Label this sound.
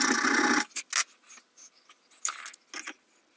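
metal handling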